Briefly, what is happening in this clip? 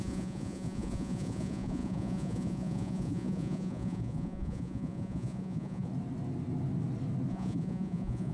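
Hino Poncho small bus running along the road, heard inside the cabin: a steady diesel engine hum with road rumble.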